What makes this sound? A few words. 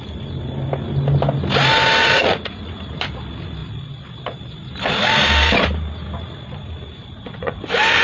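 cordless drill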